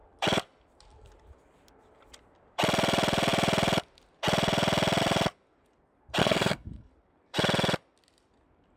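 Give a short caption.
Airsoft gun firing in bursts: a few short bursts.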